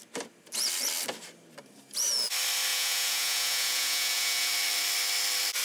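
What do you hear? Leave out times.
Cordless drill boring through an MDF panel in a few short bursts, its pitch rising and falling.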